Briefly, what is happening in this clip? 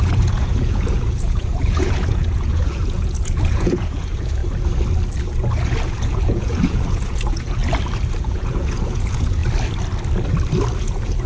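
Kayak paddling on a river: double-bladed paddle strokes splashing and dripping, with scattered small knocks and water lapping at the plastic hull. Steady wind rumble on the microphone runs underneath.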